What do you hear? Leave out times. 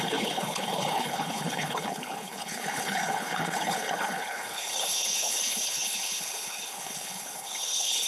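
A scuba diver breathing through a regulator underwater: hissing inhalations alternate with bubbling exhalations in a slow, repeated cycle of several breaths.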